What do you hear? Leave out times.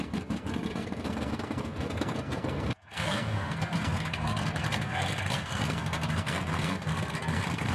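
Chevrolet Opala straight-six engines running loudly, revved at times.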